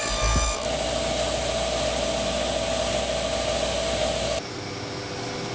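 Table saw running as it rips a strip of MDF: a loud, steady whine with one strong tone. About four and a half seconds in it gives way to a quieter steady hum.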